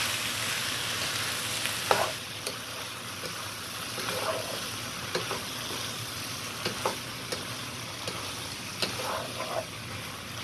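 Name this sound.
frying pan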